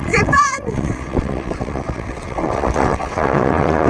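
Wind buffeting the microphone and bicycle tyres rolling on a tarmac path during a ride, a steady noise that grows louder about two and a half seconds in. A brief high, wavering voice sounds just after the start.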